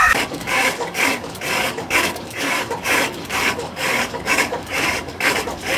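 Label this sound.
crossing bell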